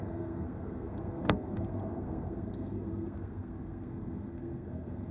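Intermodal freight train rolling past, a steady rumble with a single sharp clank about a second in.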